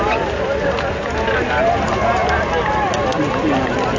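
Many men's voices talking and calling over one another, with hoofbeats of horses running in a single-foot gait on sand and scattered short clicks.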